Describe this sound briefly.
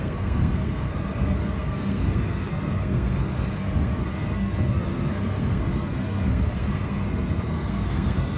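Steady hum of a jewelry laser welding machine and its water chiller's fan running while powered on and idle, with no welding pulses.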